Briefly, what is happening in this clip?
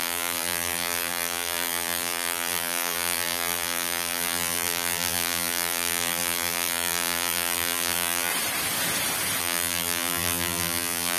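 Heavy tropical downpour falling steadily onto a concrete yard, a dense, even hiss.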